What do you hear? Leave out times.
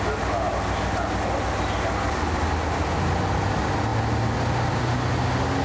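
JR West KiHa 187 diesel express railcar pulling out of the station, its diesel engines running and their note rising in steps as it accelerates.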